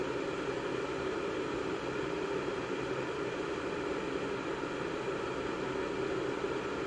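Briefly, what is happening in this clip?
Water heater heating water: a steady, even hiss with no click or change.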